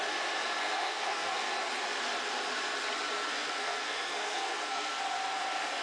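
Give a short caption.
Roomba robot vacuum running: a steady whirring hiss from its vacuum motor and brushes.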